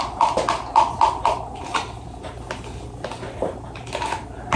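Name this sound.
utensil on bowl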